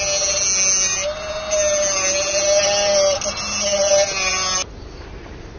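Dremel rotary tool with a cut-off wheel running, cutting through a sonic-welded plastic shell: a steady high whine that dips briefly about a second in and stops suddenly near the end.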